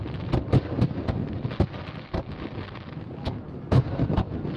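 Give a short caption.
Aerial fireworks display: shells bursting in a rapid, irregular barrage of sharp bangs over a continuous din of noise.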